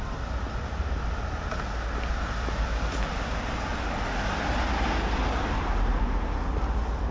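City street traffic: a steady low rumble of traffic, with one vehicle passing that swells and fades through the middle.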